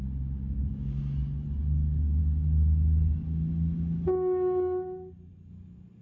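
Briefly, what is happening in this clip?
A diesel train's engine note climbing in steps.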